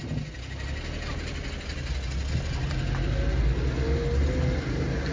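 Car engine and tyre rumble heard from inside the cabin, growing steadily louder as the car gathers speed on a bare, unasphalted road surface, the engine note rising near the end.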